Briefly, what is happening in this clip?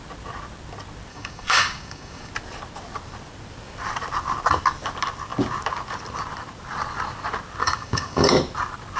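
Hands handling and fitting a model glider's tail section onto its plastic fuselage: scattered clicks and knocks.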